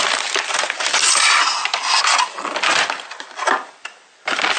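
White paper wrapping rustling and crinkling as hands unwrap it by hand, in a few loud uneven stretches with a brief pause near the end.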